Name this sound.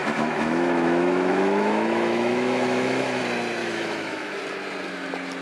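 car engine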